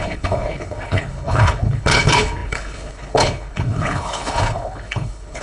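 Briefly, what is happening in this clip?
A wooden spatula stirring and scraping cooked rice in a steel pot, with irregular knocks of the wood against the pot.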